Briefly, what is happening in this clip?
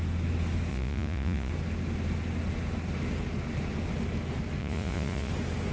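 Engine and propeller of a single-engine light aircraft running steadily in flight, heard from inside the cabin as a loud, even drone with a strong low hum.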